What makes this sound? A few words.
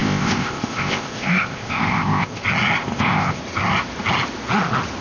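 dog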